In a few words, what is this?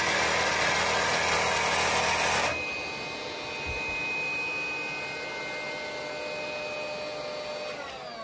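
vacuum cleaner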